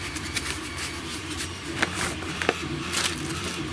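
Handling noise from packaging and parts being moved about by hand: soft rustling with a few sharp clicks and taps, the clearest about halfway through and near the end, over a steady low hum.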